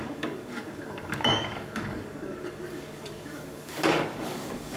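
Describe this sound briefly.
Glass jars, bottles and plastic containers clinking and knocking as they are lifted out of a refrigerator's door shelves and set down on a table, with the fridge's plastic shelves and drawer rattling. The knocks come irregularly, in small clusters, with quieter handling noise between.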